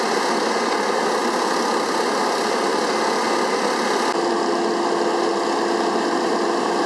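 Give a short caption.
A small engine running steadily at constant speed.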